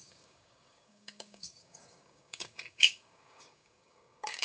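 Chainsaw cylinder and a screwdriver being handled on a towel-covered bench: scattered light clicks and taps of small metal parts, one sharper click about three seconds in, and a short scrape near the end.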